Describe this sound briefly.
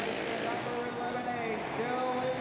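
Several racing quad ATV engines running hard in a pack, revving up and down as they go round a dirt flat track, inside a large enclosed arena.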